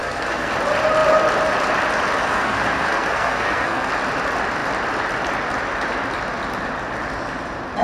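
Audience applauding after a figure skating routine, swelling about half a second in and slowly dying away.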